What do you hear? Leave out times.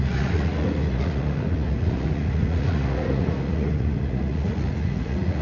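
Freight train's hopper wagons rolling steadily past a station platform: a continuous low rumble of wheels on rail.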